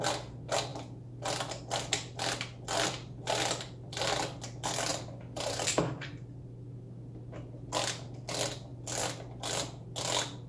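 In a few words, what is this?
ratcheting screwdriver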